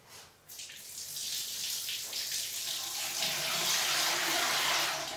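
Water poured out of a tall glass cylinder into a sink basin: a steady splashing pour that starts about half a second in, grows louder through the middle and eases off near the end as the glass empties.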